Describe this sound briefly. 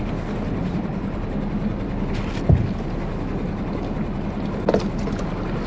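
Steady wind and sea noise around a small fishing skiff on open ocean, with a constant low hum underneath.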